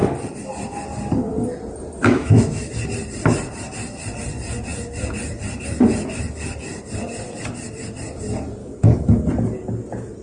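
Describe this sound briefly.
Rolling pin working paratha dough on a round metal rolling board, with rubbing strokes and light knocks of the pin.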